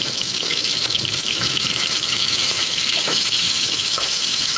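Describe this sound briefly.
Milkfish pieces shallow-frying in hot oil in a nonstick pan, sizzling steadily.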